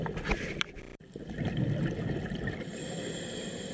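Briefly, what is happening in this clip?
Scuba diver breathing through a regulator underwater.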